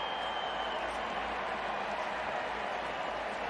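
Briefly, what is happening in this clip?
Steady murmur of a baseball stadium crowd.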